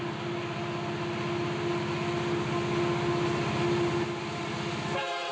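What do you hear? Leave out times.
Union Pacific SD70M diesel locomotive approaching and passing, sounding its multi-chime horn the whole way.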